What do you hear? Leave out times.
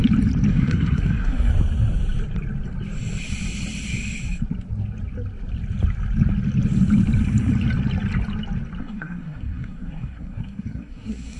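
Scuba diver breathing through a regulator underwater.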